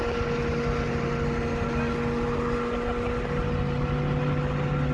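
Cabin sound of a 2016 Mustang GT cruising at highway speed: a steady drone from its 5.0 V8 under road and wind noise, holding an even pitch.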